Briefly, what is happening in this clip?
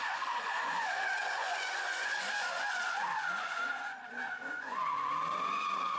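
Drift cars sliding sideways: engines revving hard with a wavering pitch while the tyres squeal without a break.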